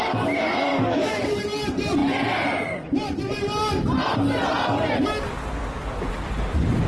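A crowd of protesters shouting together in loud, raised voices. About five seconds in it gives way to the low, steady rumble of city street traffic.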